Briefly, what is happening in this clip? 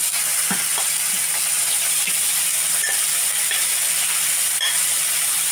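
Chicken pieces sizzling in hot oil in the cells of a nonstick multi-cell egg-and-pancake pan, a steady high hiss, with a few sharp clicks of a spoon against the pan and a glass lid.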